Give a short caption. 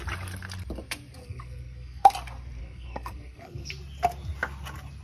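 Hands moving plastic pipe sections in shallow water: light splashing and a scattering of sharp clicks and knocks.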